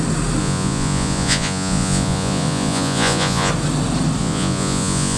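Diesel engine of a JCB backhoe loader running at a steady, even pitch.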